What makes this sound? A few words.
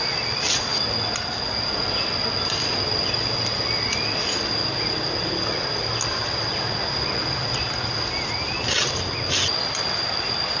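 leaf stalks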